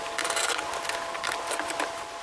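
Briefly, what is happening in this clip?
X-Acto craft knife cutting through stretched canvas: faint, irregular scratching and clicking strokes as the blade drags and snaps through the fabric. A faint steady hum sits underneath.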